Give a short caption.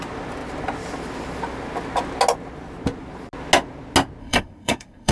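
Sharp clicks and knocks of painted pressed-steel and plastic toy forklift parts being handled and fitted together, irregular.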